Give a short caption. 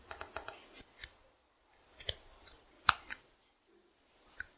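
Small whittling knife paring thin cuts in a piece of branch wood.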